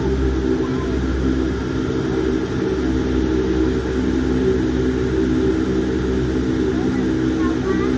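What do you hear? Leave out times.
Aircraft cabin noise while the plane rolls along the runway: a loud, steady low rumble of engines and wheels heard from inside.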